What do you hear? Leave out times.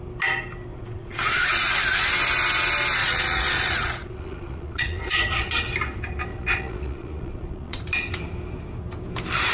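Power drill with a bit extension running in short runs to back out motorcycle bodywork screws.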